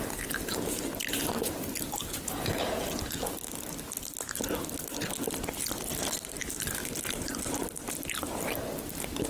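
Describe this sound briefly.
Close-miked eating of raw marinated crab (gejang): a dense stream of small crunches and cracks as the soft, easily broken shells are bitten and chewed.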